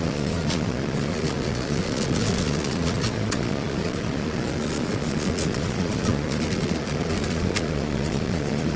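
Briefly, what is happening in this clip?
Bristle paintbrush rubbing stain onto a wooden ladder rail.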